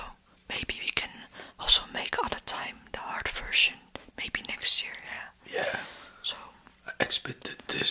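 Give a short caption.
Whispered speech, with breathy, hissing syllables.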